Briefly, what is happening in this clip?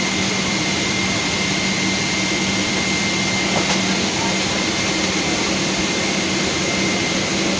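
Steady airliner cabin noise.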